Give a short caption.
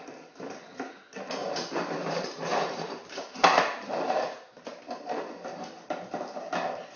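A puppy pawing at and shoving its water bowl across a tiled kitchen floor: irregular scraping and clattering knocks of the bowl against the floor.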